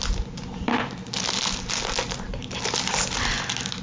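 Paper wrapping crinkling and rustling as a wrapped gift is unwrapped by hand, with one sharp tap about a second in.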